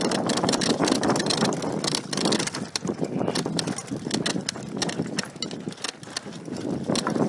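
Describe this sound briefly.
Mountain bike descending a rough dirt downhill trail, picked up by a handlebar-mounted camera: tyres on dirt with the chain and bike rattling and clattering over bumps, under a steady rush of wind noise.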